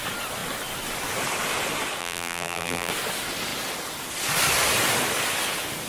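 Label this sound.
ocean waves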